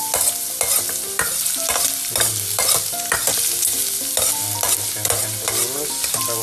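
Metal spatula clinking and scraping against a stainless steel pot about twice a second as minced garlic is stir-fried in oil, with the oil sizzling steadily underneath.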